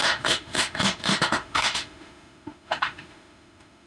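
A deck of tarot cards being shuffled by hand: a quick, even run of card slaps, about four or five a second, that stops about two seconds in. A couple of faint clicks follow as the cards are handled.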